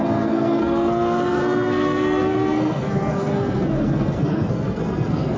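Ferrari sports car engine accelerating hard, its pitch rising steadily, then breaking off about three seconds in and fading as the car pulls away, over road noise.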